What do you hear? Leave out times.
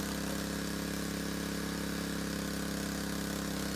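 Small gas engine of a hydraulic log splitter running steadily, its note dipping briefly a few times as the ram is worked through logs under load.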